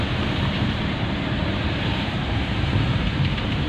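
Steady driving noise heard from inside a moving van's cabin: engine and tyres running on a wet road, an even rush with no sudden events.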